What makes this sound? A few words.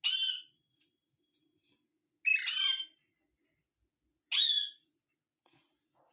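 parakeet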